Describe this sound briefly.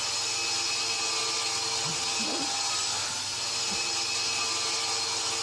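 Table saw switched on and cutting a wooden board.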